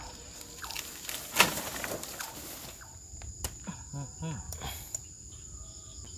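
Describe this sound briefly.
Steady high trill of crickets under quiet handling noises, small knocks and rustles.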